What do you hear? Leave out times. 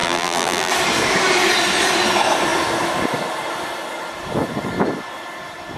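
Locomotive-hauled train of Mark 3 coaches passing at speed.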